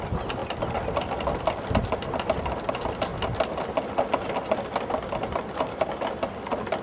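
Many plastic bleach-bottle windmills turning in the wind on wire, making a dense, uneven clicking and rattling like a small machine, over a steady rush of wind.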